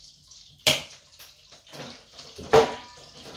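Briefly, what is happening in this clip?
Kitchen work sounds.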